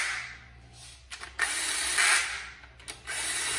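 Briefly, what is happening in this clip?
Hand socket ratchet run down on the cylinder head bolts of a Chrysler slant-six engine.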